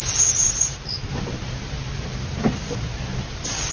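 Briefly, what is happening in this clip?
Orange-headed thrush giving its 'cuitan' call, the thin, high, slightly falling whistle that bird-keepers play to lure males.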